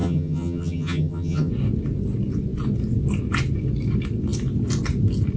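A person chewing a bite of a grilled chicken sandwich with the mouth closed: irregular soft clicks and smacks of the mouth, over a steady low hum.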